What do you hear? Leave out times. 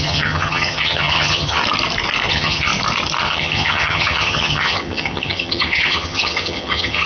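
Rolls of battered food deep-frying in a pan of oil.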